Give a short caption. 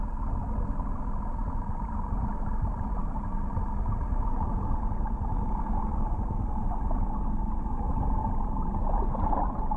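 Muffled, steady underwater rumble with a constant hum, picked up by a camera held below the river surface.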